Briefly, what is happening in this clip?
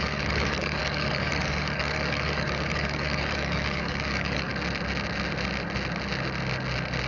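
Motorbike engine running steadily while riding, under a steady rush of wind and road noise.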